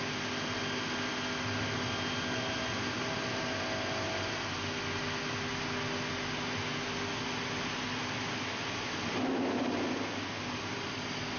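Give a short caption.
HLSQ-450 automatic bridge saw running its blade through a stone slab: a steady machine whine with several held tones.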